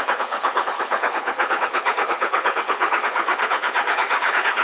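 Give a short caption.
An LMS Stanier Black 5 two-cylinder 4-6-0 steam locomotive approaching with a train. Its exhaust beats come as a fast, even chuff that grows steadily louder as it nears.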